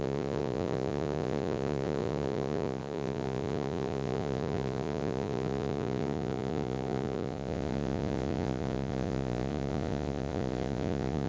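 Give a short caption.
Single-engine light aircraft's piston engine and propeller droning steadily, heard from inside the cabin in flight.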